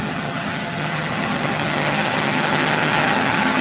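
Six-wheeled ex-military truck's engine running at low, steady revs as it crawls across a wooden plank bridge, with the rush of a river beneath.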